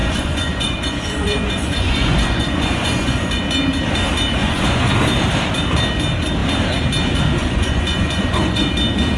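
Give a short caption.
Freight train of autorack cars rolling steadily past at a grade crossing: a continuous rumble of steel wheels on rail, with a few steady high-pitched tones over it.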